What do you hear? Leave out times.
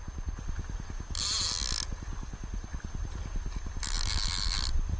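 Fly reel's ratchet clicking in five bursts.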